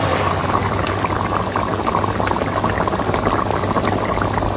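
Mutton curry gravy bubbling at a simmer in an open pot: a steady run of small pops from bursting bubbles.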